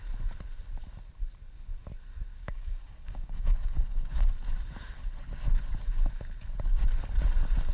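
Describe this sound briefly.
Skis sliding and scraping over packed snow on a downhill run, the hiss swelling and fading in waves, with heavy wind rumble on the microphone and occasional sharp clicks.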